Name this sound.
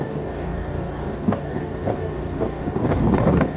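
tuk tuk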